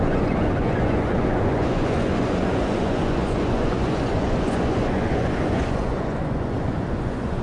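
Ocean surf washing onto the beach, a steady rushing noise, with wind on the microphone.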